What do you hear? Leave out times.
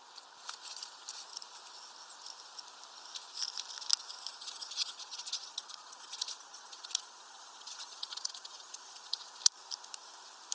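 Squirrel feeding at a seed tray close to the microphone.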